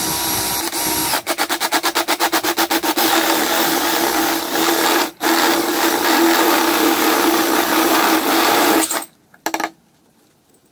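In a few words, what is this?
power tools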